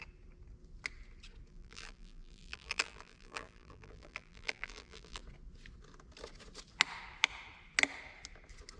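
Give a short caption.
Plastic overhead console and map light lenses being handled, with small scattered clicks and scrapes as the lenses are pushed into place.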